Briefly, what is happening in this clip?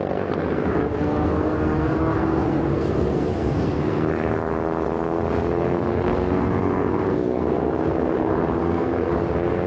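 Several classic racing motorcycles at full throttle, their exhaust notes overlapping and climbing in pitch again and again as they accelerate and change up through the gears.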